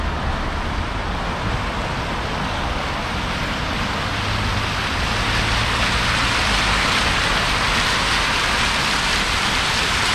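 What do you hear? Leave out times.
Steady city traffic noise.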